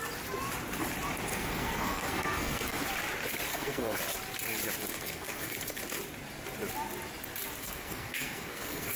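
Indistinct voices in the distance over steady outdoor background noise, with a few sharp knocks or clicks.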